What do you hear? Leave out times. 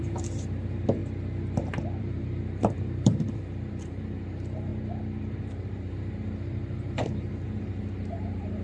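Pressure washer running steadily with a low hum, with scattered light clicks and knocks.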